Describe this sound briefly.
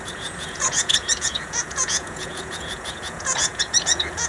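Small caged finches chirping.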